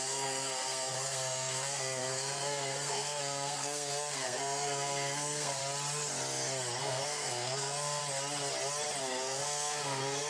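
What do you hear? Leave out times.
Stihl two-stroke grass trimmer running, its engine pitch wavering as the line cuts along the path edge.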